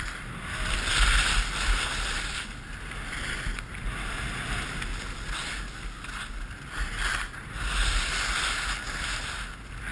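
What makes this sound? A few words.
skis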